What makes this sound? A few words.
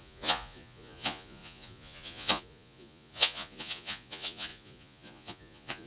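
slime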